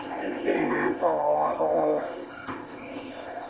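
Several people's voices shouting and calling out at a football game, with one drawn-out shout in the middle.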